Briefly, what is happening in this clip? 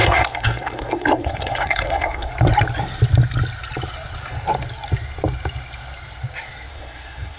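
Pool water heard through an underwater camera's microphone: a low rumble with scattered clicks and bubbling.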